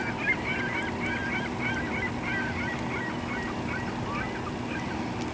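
Birds calling in a quick series of short, repeated calls that fade out near the end, over a steady low hum.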